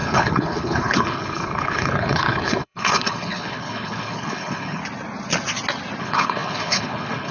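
Hard stunt-scooter wheels rolling over skatepark concrete, with several sharp clacks of the scooter's deck and wheels knocking on the ground.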